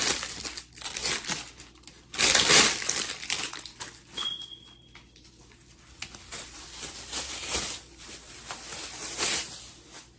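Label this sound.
plastic bag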